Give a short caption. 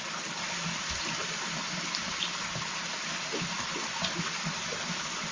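Steady hiss of running water, with a few faint scattered clicks.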